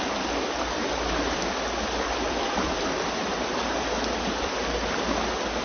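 Steady rushing of flowing water from a stream, even and unbroken throughout.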